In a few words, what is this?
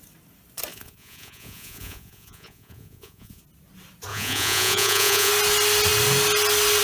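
sandpaper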